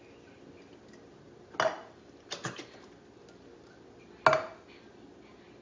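Tin cans knocking against the rim of a slow cooker's crock as canned tomatoes are tipped and shaken out: a few sharp knocks, the loudest near the end with a short ring.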